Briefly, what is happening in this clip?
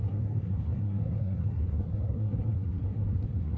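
Airliner cabin noise on final approach, heard from a window seat over the wing with the flaps extended: the steady low rumble of engines and airflow, with a faint steady hum over it.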